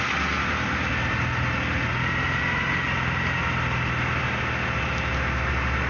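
Toyota Camry engine just after a cold start: a brief louder flare right at the start, then settling into a steady idle.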